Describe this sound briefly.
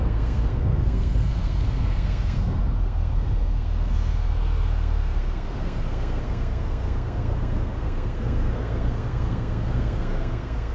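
Car driving in city traffic: a steady road and engine rumble.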